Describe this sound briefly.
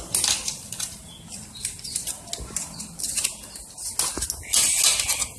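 Metal spoons clinking and scraping in a small stainless steel bowl of chocolate mixture.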